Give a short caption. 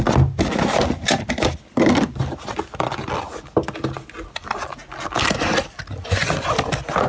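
Unboxing.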